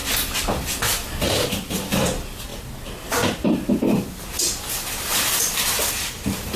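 Rummaging in an open refrigerator: items and containers being moved about on the shelves and door bins, making a series of short knocks, clunks and rustles scattered irregularly throughout.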